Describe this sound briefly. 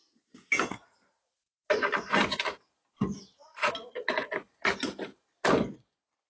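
A string of short knocks, clunks and rustles from tools and gear being handled while an angle grinder is set up for cutting out mortar. The grinder does not run.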